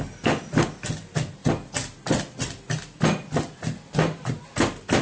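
Wooden pestle pounding boiled palm fruits in a mortar by hand: steady, even thuds about three a second. The palm nuts are being mashed to loosen their pulp for banga.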